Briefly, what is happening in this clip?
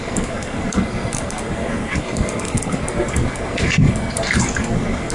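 Gloved hands pulling fat and skin from a raw whole chicken.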